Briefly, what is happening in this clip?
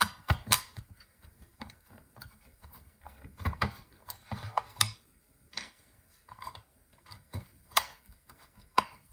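Star-head (Torx) screws being undone from a plastic power-tool battery case with a folding star-key set: irregular small clicks and short scrapes as the key turns in the screw heads and the case is handled.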